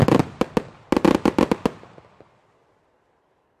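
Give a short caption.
Fireworks closing barrage: dozens of aerial shell bursts banging in rapid succession.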